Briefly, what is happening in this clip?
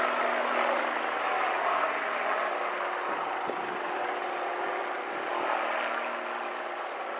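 Aircraft engines running at the airport: a steady hum of several tones over a rushing noise.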